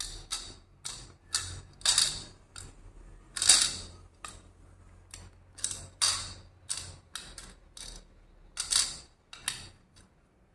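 Light irregular clicks and taps from a toddler's drop-game puzzle toy: a magnetic wand picking up small iron-bearing beads and dropping them against the toy's clear plastic dome and holes. About two clicks a second, with a few louder ones.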